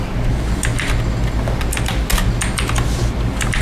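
Typing on a computer keyboard: irregular keystrokes, about three or four a second.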